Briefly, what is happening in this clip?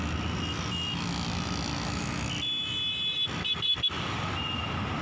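Steady city street traffic noise: a continuous hum of passing cars, motorbikes and auto-rickshaws.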